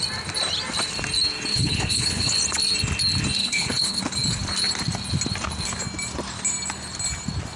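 Hoofbeats of a ridden Marwari horse on dry, grassy ground. They grow louder as it approaches and are loudest about one to four seconds in, as the horse passes close by.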